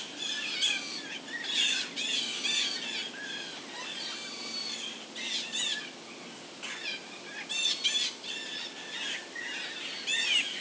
Large flock of hungry blue jays hunting small caterpillars in the trees. Motorboat drone and passing vehicles in distance. Zoom H2n with EQ and levels post.